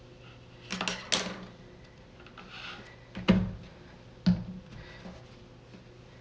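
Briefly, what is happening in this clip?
Scattered light taps and clicks of craft tools and cardstock being handled on a wooden tabletop.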